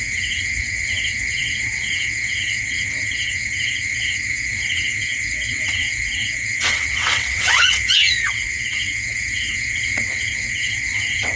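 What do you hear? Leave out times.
Night chorus of crickets.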